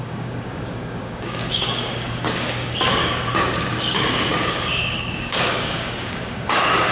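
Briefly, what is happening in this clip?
Badminton rackets striking a shuttlecock in a rapid doubles rally, a string of sharp smacks, mixed with short high squeaks of court shoes on the floor, all ringing in a large hall.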